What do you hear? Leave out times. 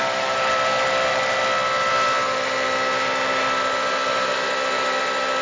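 Large radio-controlled scale OH-6 Little Bird helicopter flying, a steady whine of several tones from its drive and rotors.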